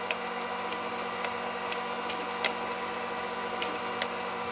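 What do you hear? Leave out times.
A steady machine hum made of several held tones, with light clicks and ticks at irregular moments.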